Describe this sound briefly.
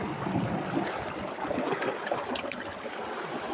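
Sea waves washing over the rocks of a shallow reef.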